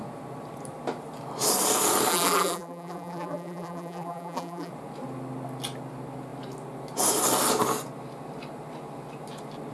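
A person slurping cold ramen noodles in two long, loud slurps, one about one and a half seconds in and one about six and a half seconds in, over a low steady hum.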